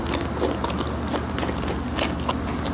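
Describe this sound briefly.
Close-up chewing and crunching of crispy fried chicken, with many short crisp crackles as the batter breaks, and wet chewing sounds between them.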